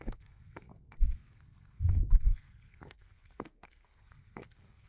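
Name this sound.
water pipe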